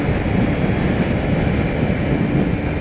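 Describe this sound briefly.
Wind rushing over the microphone of a Kawasaki Ninja 250R motorcycle at highway speed.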